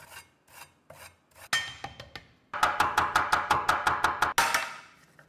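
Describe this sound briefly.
Kitchen cooking sounds.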